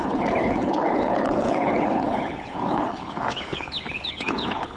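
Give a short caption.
Skateboard wheels rolling over asphalt.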